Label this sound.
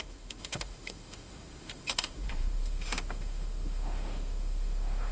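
trolling motor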